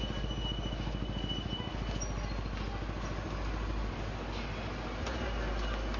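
A motor vehicle engine running close by: a loud, steady low rumble with a rapid even pulse, a thin high whine over it for the first couple of seconds.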